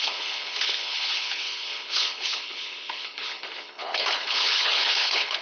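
Birdseed poured from a bag into a stainless steel bowl of hot rendered deer fat and stirred with a wooden spoon: a steady hiss of pattering seed and sizzling fat, with scattered clicks and crackles. It gets louder and rougher about three and a half seconds in, and there is a sharp knock near the end.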